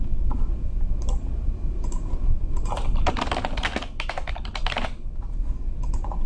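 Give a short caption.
Computer keyboard typing: scattered single keystrokes.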